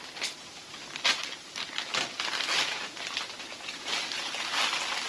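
A plastic bag of shrimp crinkling and rustling in irregular bursts as it is emptied into a shrimp boil cooker, the shrimp splashing into the hot water.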